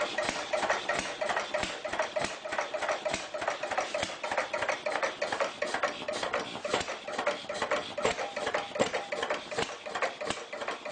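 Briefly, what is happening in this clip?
Hugon gas engine running.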